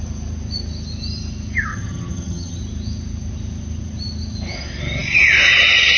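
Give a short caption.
Loud, steady insect buzzing.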